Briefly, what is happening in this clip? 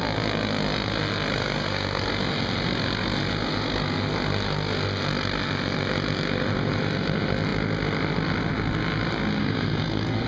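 Several racing go-kart engines, Briggs & Stratton Animal single-cylinder four-strokes, running together, their pitch rising and falling as the karts accelerate and lift off around the track.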